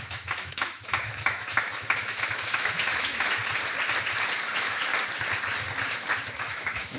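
Audience applauding: a dense, steady clapping that fades away near the end.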